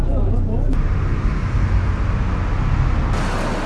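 Street traffic: a steady low rumble of passing cars, with a brighter hiss joining about three seconds in.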